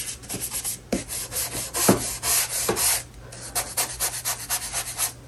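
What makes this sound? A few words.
blending brush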